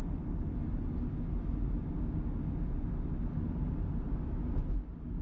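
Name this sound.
car interior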